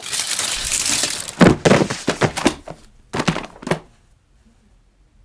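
A rustling hiss, then a clattering run of knocks and crashes, as of objects being knocked over in a cramped closet. The loudest crashes come about one and a half seconds in, and the noise stops about three and a half seconds in.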